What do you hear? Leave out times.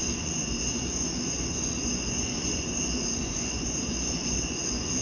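Crickets chirping steadily in a dense night chorus, several high-pitched trills overlapping without a break, over a low steady rush of background noise.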